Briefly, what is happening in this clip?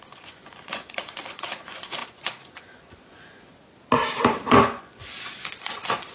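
Plastic Lego minifigure blind bag being cut open with scissors, torn and crinkled as its contents are taken out.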